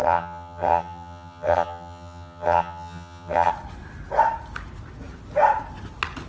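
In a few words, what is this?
dog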